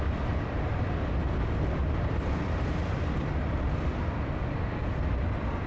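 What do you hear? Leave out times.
Train station platform ambience, dominated by a steady low rumble with an even wash of background noise above it.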